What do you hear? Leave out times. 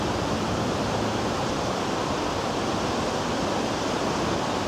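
Steady outdoor wind noise.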